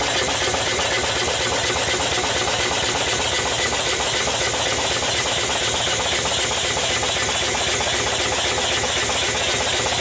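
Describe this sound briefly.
Double-acting V-type twin-cylinder 20 HP steam engine running steadily under steam, a fast even beat with a hiss of steam over it.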